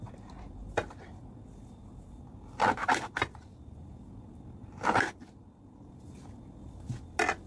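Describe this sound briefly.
Kitchen knife cutting banana stem on a plate: sharp clicks of the blade striking the plate through the stem. A few quick clusters of cuts come first.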